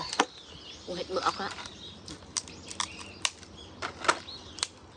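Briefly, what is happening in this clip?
Crunching and chewing of a crispy grilled rice cracker close to the microphone, with sharp cracks as pieces are bitten and snapped off, scattered irregularly.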